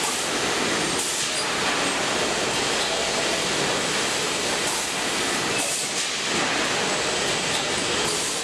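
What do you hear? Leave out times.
Automatic bagging and palletising line running.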